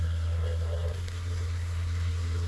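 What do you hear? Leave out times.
Water running from a camper van's kitchen faucet into a plastic water bottle, over the steady low hum of the van's onboard water pump.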